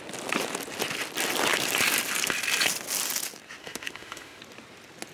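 Dry pine needles and twigs rustling and crackling as a hand rummages through forest-floor litter close to the microphone. It is loudest in the middle, with a few sharp snaps, then dies down to scattered crackles.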